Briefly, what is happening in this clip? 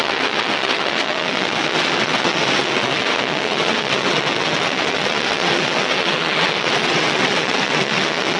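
Creek water running and splashing down a slot canyon, a steady rushing sound.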